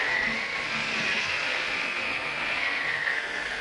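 Howling wind: a steady rush with a whistling tone that rises slowly, peaks about one and a half seconds in, then sinks back.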